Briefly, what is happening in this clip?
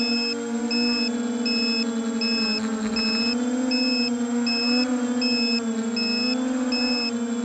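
Brushless motors and propellers of a 250-size FPV racing quadcopter whining, recorded by the onboard camera.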